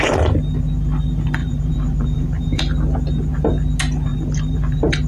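Close-miked eating by hand: a loud wet smack as a handful of rice and curry goes into the mouth, then a few sharp mouth clicks while chewing. A steady low hum runs underneath.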